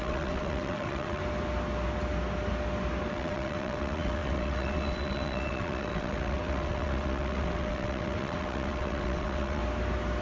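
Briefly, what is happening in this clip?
Electric locomotive standing at the platform with its equipment running: a steady deep hum with a constant high tone.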